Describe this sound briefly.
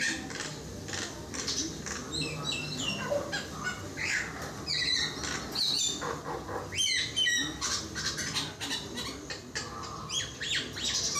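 Common myna calling.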